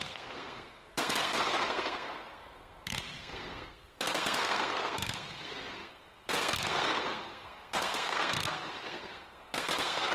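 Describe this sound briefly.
Fireworks going off.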